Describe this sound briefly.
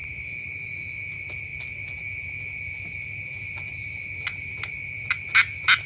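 Steady, high-pitched chirring of night insects, typical of crickets.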